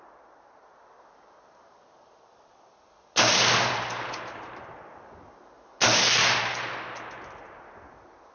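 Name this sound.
rifle gunshot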